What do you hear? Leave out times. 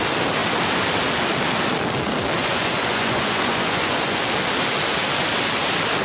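Compressed-air blow gun hissing steadily and loudly, its nozzle held into a valve port of a diesel cylinder head to test the intake and exhaust valves for leaks.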